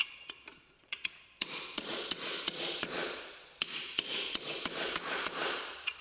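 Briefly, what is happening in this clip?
Hammer striking a steel chisel or pry bar against a car's front wheel hub and bearing, metal on metal, to work a stuck part loose. It comes in three fast runs of blows with short breaks.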